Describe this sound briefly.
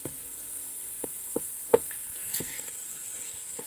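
Scattered small metal clicks and taps as a hex key works at the hex bolts holding a chainsaw's muffler, over the steady high chirring of insects.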